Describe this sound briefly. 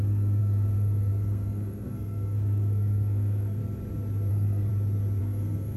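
Cabin sound of a Dornier 228's twin Garrett TPE331 turboprops on landing.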